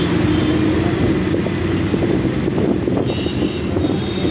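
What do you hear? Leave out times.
Steady running noise inside a moving city bus: engine hum and road noise.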